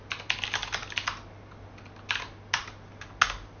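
Typing on a computer keyboard: a quick run of keystrokes in the first second or so, then a few separate key presses spread over the rest, as a terminal command is typed and run.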